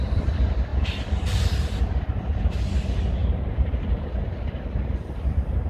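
Train running by with a steady low rumble, and a few short bursts of hiss about a half to two and a half seconds in.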